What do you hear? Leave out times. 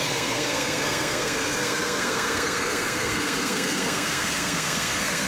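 A train running close by: a loud, steady roar with no clear rhythm or whistle.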